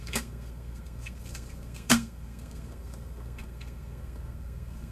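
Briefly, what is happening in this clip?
Trading cards and rigid plastic card holders being handled and set down on a table.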